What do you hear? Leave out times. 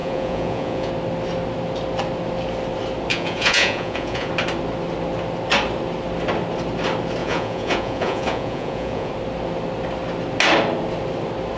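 Scattered clicks, taps and knocks of hand tools, screws and small steel parts as a latch brace is screwed and bolted into a sheet-metal car door frame.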